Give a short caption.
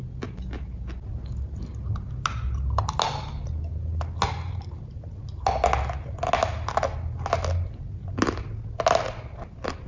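Dry, crisp crunching as a block of white chalk is bitten and chewed: sharp cracks come in several dense clusters, with sparser chewing clicks between them.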